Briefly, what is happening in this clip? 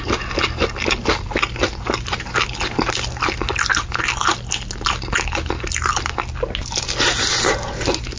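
Close-miked crunching and chewing of BHC Potato King fried chicken, its thick crisp batter crackling densely as it is bitten and chewed, with louder bites now and then.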